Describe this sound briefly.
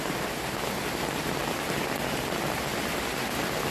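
Heavy rain pouring steadily onto a flooded alley path and nearby roofs.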